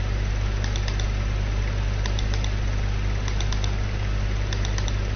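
Clicks from a computer mouse and keyboard, in quick groups of three or four about every second and a quarter, over a steady low electrical hum.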